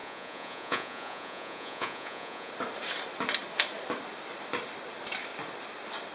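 Irregular light metallic clicks and ticks, a dozen or so, bunched around the middle, from rocker arms on a GT40 cylinder head being worked by hand.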